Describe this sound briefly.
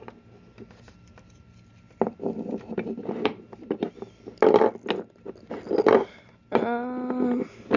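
Wooden burr puzzle pieces being handled and fitted together: many short clicks and knocks of wood on wood, with rubbing and scraping as pieces slide against each other.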